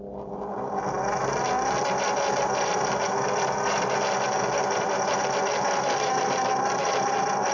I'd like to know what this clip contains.
Sound effects > Objects / House appliances
A broken fan heater, On, working and Off. I was using DJI Mic 2 for this recording.